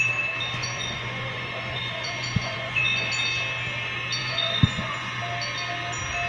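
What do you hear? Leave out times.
Battery-powered air mattress pump running steadily with a low hum as it inflates the mattress, with scattered short, high ringing chime tones over it.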